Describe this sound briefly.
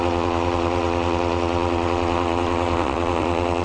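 Ultralight trike's engine and pusher propeller running steadily at low throttle.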